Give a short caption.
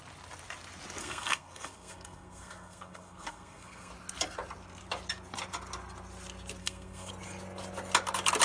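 Scattered plastic clicks and knocks as a trailer wiring harness's connector and corrugated wire loom are handled and fed up through a pickup's taillight cavity.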